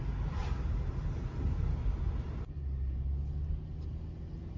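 Road noise inside a moving car: a steady low rumble of engine and tyres. About halfway through, the higher hiss drops away abruptly and a low hum carries on.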